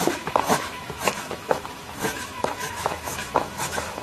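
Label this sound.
pencil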